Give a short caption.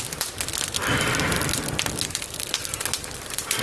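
Small wood campfire crackling.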